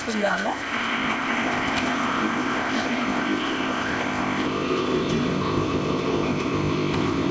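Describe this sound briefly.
AGARO Royal 1000 W stand mixer running: its motor hums steadily at a constant pitch as the dough hook turns through dry wheat flour in the stainless steel bowl.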